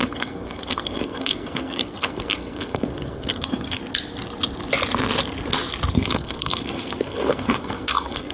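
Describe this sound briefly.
Close-miked biting and chewing of crispy fried chicken drumsticks coated in a thick sauce: irregular crunches of the breading and wet chewing sounds.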